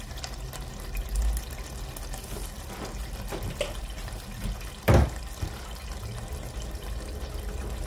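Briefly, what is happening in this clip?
Metal ladle stirring tomato stew in an aluminium pot, scraping and now and then knocking against the pot.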